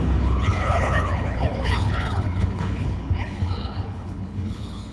gotha, kjz big palais, am spielplatz - am spielplatz
kinderstimmen, geräusche vom bolzplatz, verkehr in der ferne. und irgendwas mysteriöses klopft da, keiner wusste, wo das herkommt...
Gotha, Germany